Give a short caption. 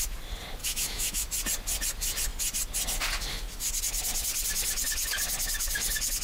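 Multi-grit fingernail file rubbing back and forth in quick, faint strokes over a scraped spot on a toy figure, sanding the scrape smooth.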